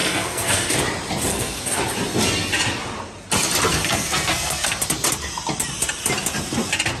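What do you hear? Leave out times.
Rotary cup-filling and foil-sealing machine running, a dense mechanical clatter of many quick clicks and knocks. It comes in several stretches that each start abruptly and fade away.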